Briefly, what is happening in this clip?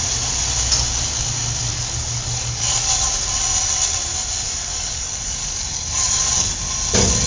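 Street traffic: vehicle engines running with a low rumble, over a steady high-pitched hiss, with a few brief knocks.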